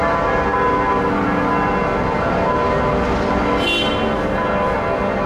Valparaíso, Chile - church bells and car tyres
Sunday church bells and a typical sound of this corner: car horns and squeaking tyres, because of a very steep road with curves.
(Sony PCM D50)